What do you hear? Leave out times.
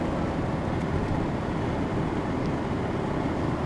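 Steady road and engine noise inside a car cruising at motorway speed.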